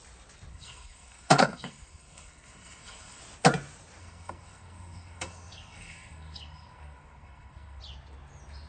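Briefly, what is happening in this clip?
Heavy meat cleaver chopping raw meat on a thick wooden cutting board.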